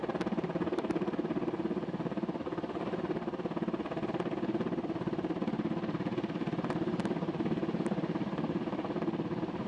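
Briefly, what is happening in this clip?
Helicopter hovering overhead with its water bucket on a long line dipped in a pond, rotor and turbine running loud and steady while the bucket fills.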